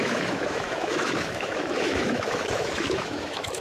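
A person wading across a shallow stream in waders: water sloshing around the legs, with a few louder splashes about a second apart.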